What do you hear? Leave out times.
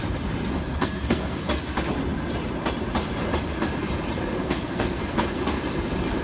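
Freight train of side-dump wagons rolling past close by: the steel wheels rumble and clatter over rail joints in a dense, steady run of clicks, with a thin steady ringing tone above the rumble.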